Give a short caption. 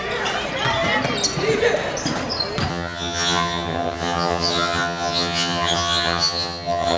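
Basketball dribbled on a hardwood gym floor, with spectators' voices throughout.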